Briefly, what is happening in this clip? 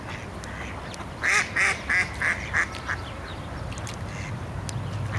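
Duck quacking.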